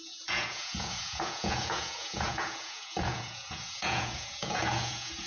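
Onions, chillies and tomato purée sizzling in hot oil in a pan, stirred with a metal spoon that scrapes the pan in short repeated strokes. The sizzle starts suddenly about half a second in.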